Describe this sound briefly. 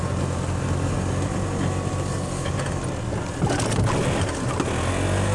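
Golf cart driving.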